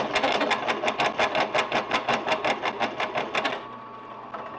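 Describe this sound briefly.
Drill press cutting through 2x2 steel square tubing with a step bit.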